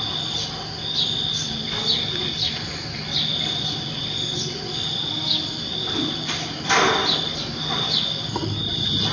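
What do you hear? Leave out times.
An insect chirping steadily in a continuous run of high-pitched, evenly repeating chirps, with a few faint clicks and taps over a low hum.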